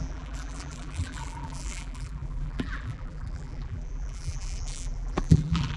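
Felt tip of a squeeze paint marker rubbing in short strokes on a painted metal fence post, with two dull thuds about two and a half and five and a half seconds in.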